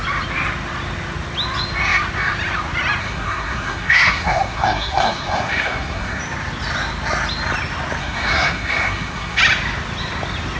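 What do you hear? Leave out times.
Wild birds calling intermittently.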